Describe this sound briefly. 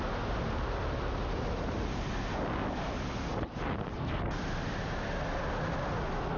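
Wind buffeting the camera microphone during a fast speedflying descent.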